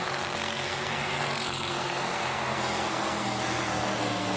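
Tractor-pulling engine running steadily at a fairly constant pitch, which sags slightly and recovers in the middle.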